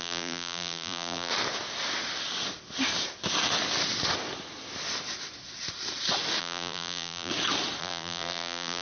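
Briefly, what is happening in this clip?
Nylon shell of a Marmot CWM down sleeping bag rustling and crinkling as it is crammed by hand into a stuff sack, in irregular surges with scattered sharp crackles.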